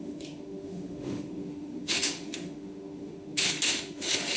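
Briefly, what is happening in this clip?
Small plastic beads clicking and rustling as they are handled and threaded onto a string, in scattered short clusters, over a faint steady hum.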